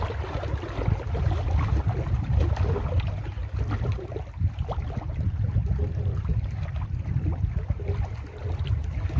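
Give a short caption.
Wind buffeting the microphone in a steady, fluctuating low rumble, with lake water lapping at the shore rocks.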